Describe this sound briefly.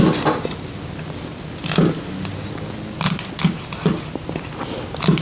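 Kitchen knife cutting through a whole rainbow trout to open it up, giving a series of short, crisp clicks and snips, about ten spread irregularly.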